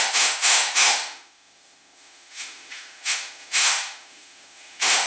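Batiste dry shampoo aerosol can spraying into the hair roots in short hissing bursts: a quick run of four or five near the start, then several more spaced out, with the can held close to the scalp.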